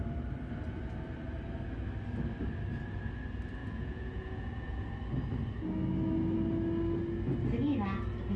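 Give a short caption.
Inside a motor car of a JR East E531-series electric train with a steady low hum while standing.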